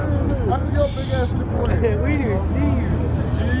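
Voices talking in the background over the low, steady rumble of an idling vehicle engine.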